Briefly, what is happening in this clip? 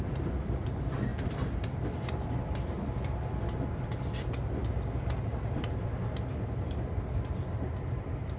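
Freight rail yard at a distance: a steady low rumble of diesel locomotives with irregular sharp clicks and clanks of freight cars.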